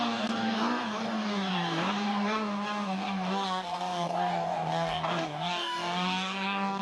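Rally car engine running hard at high revs through a bend, the pitch sagging and recovering twice as the driver lifts or changes gear.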